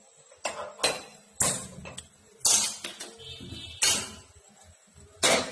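Metal cookware clanking against a steel gas stovetop: about seven sharp knocks at uneven intervals, the loudest near the end as a steel pot is set down on the lit burner.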